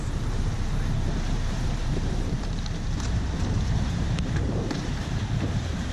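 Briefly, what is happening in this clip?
Steady wind noise on the microphone over the low rumble of a fishing boat's engines under way, with water rushing in the wake.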